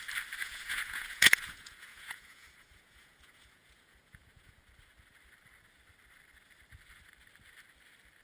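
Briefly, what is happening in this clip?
Camera on a running sled dog's harness rattling and knocking, with snow hissing and scraping against it as the dog bounds through deep snow.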